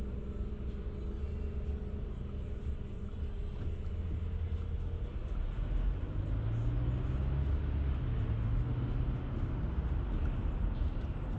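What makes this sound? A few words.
car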